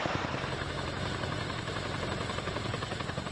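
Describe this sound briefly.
CH-47 Chinook tandem-rotor helicopter in flight overhead, its rotor blades beating in a rapid, even chop.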